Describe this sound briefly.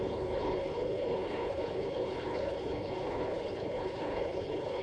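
Steady electrical hum of operating-room equipment.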